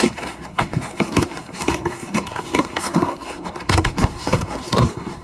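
Cardboard Pokémon collection box being worked open by hand: a run of taps, scrapes and rustles of the cardboard, with one sharp knock about five seconds in.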